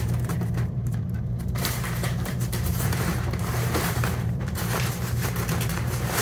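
A kitten scrambling about inside a pop-up fabric cat tunnel, giving soft rustling and light pattering, over a steady low hum.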